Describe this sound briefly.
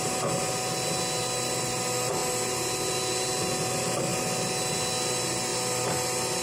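Monoprice MP Cadet 3D printer printing: its stepper motors whine steadily on several tones.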